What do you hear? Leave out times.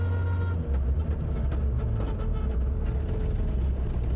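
Suzuki Ignis S1600 rally car's engine heard from inside the cockpit, running at a steady note in sixth gear with its pitch slowly sagging.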